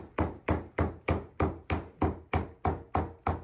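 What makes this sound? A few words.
staple gun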